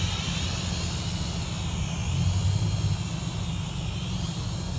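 Small quadcopter drone flying, its propellers giving a steady buzzing whine that wavers in pitch as it manoeuvres, over a low rumble.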